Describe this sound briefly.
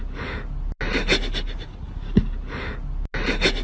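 A cat sniffing a sock, in quick short puffs of breath through the nose.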